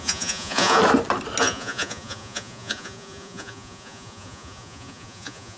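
Light metallic clicks and clinks of a screwdriver and small carburetor float parts handled on a steel workbench, with a cluster of louder knocks about half a second in. Then only faint, sparse ticks as a small screw is turned.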